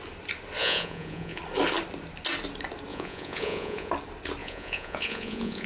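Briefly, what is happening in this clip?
Close-up eating sounds of pounded yam fufu, soup and meat being eaten by hand: scattered sharp, wet smacks and squishes from fingers and mouth, with chewing.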